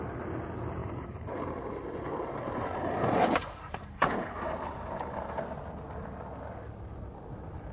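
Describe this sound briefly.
Skateboard wheels rolling over rough asphalt.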